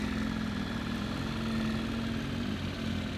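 Motorcycle engine running steadily at low speed as the bike rolls slowly along a muddy grass track, with a small dip in pitch about two and a half seconds in.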